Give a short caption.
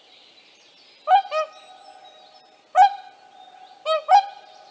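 Whooper swan calling.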